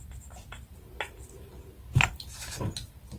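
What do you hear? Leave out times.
Soft puffs drawn on a tobacco pipe amid small handling clicks.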